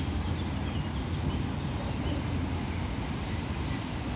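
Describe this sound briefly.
Steady low outdoor rumble.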